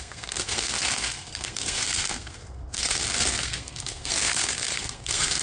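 A strip of small clear plastic zip bags holding diamond-painting drills crinkling as it is handled and worked along bag by bag, in uneven rustling spells with a short pause about two and a half seconds in.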